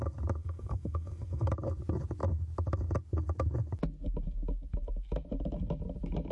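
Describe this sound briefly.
Slime being stirred and squeezed in a plastic bowl with a metal spoon and a hand: rapid clicks, scrapes and squelches over a steady low rumble of the bowl knocking on the table.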